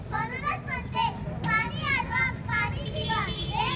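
A child's voice speaking into a handheld microphone in short, quick phrases.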